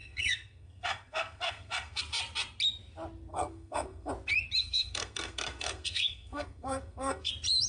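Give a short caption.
Javan myna singing vigorously: long phrases of rapid clicking rattles mixed with squeaky whistles and squawks, broken by short pauses.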